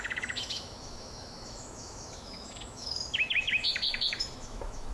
Weeley, Essex, UK - Nightingale with Clay Pigeon Shoot
Recorded with Olympus LS-10